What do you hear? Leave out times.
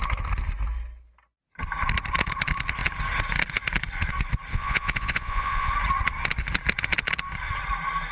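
Homemade radio-controlled tracked vehicle on the move, its drive motors and tracks running with steady mechanical noise, heard close up from the vehicle's own hull.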